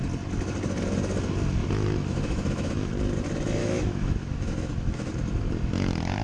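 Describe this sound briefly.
Kawasaki KDX two-stroke dirt bike engine under way on a trail, revving up and easing off several times as the throttle is worked, with clatter from the bike running over bumps.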